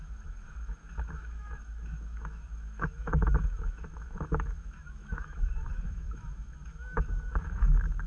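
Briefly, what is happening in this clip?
Stand-up paddleboard being paddled: the paddle blade dipping and pulling through the water.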